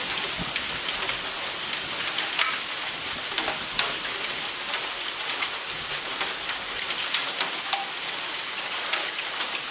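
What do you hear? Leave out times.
Steady heavy rain hissing, with many sharp individual drop hits.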